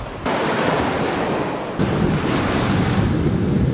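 Small waves breaking and washing up a sandy beach, with wind buffeting the microphone. The sound changes abruptly about half a second in and again about two seconds in, turning rumblier with wind.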